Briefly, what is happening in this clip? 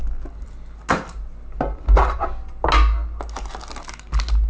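Plastic wrapping being torn and crinkled off a 2014-15 Upper Deck Premier hockey card box as it is opened, with several sharp crackles.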